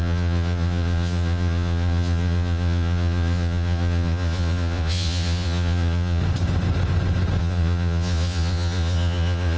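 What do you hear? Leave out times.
GE P32-8 diesel locomotive's 16-cylinder 7FDL engine idling steadily while standing: a strong low drone with a faint steady whine above it. A few short bursts of hiss come and go over the drone.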